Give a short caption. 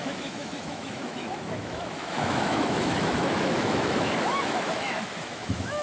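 Small surf waves breaking and washing up on a sandy beach.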